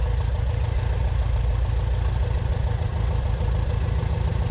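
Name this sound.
airplane engine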